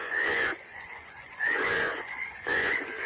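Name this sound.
frog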